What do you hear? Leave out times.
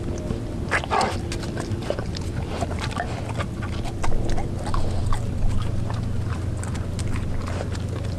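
A dog eating leftover scraps off a plastic cutting board at close range.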